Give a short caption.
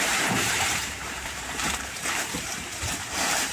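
Dry banana leaves rustling and crackling as they are handled and packed onto a truck load. The noise swells and fades several times.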